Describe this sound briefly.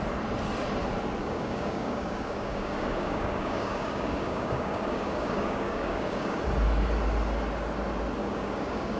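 Distant Bombardier Dash 8-300's twin turboprop engines droning steadily as the aircraft flies away after a low pass.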